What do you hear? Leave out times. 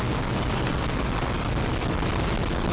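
Honda automatic scooter's engine running at highway speed, a steady low drone under a loud rush of wind noise.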